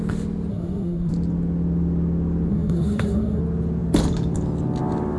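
A steady machine hum of several fixed pitches, with faint ticks and one sharp click about four seconds in as crimped wire connectors are handled.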